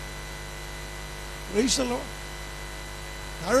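Steady electrical mains hum in the sound system, a low buzz with faint high whining tones, broken twice by a man's brief words into a microphone.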